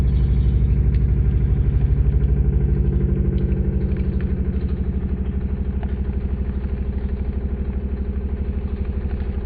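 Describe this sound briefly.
Lelit Mara X espresso machine's vibratory pump humming steadily under pressure while it pulls a shot through a bottomless portafilter, with a few faint clicks over the hum.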